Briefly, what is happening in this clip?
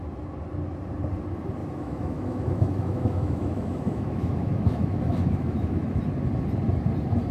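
Yellow-and-red light-rail tram passing close on street track.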